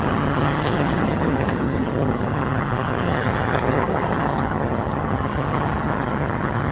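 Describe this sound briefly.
Steady rumble of road traffic.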